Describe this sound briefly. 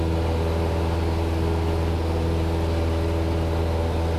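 Cessna 172M's four-cylinder piston engine and propeller running steadily in flight, heard from inside the cockpit as a constant low drone.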